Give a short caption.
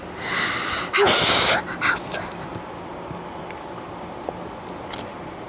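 A toddler makes a few short voiced sounds.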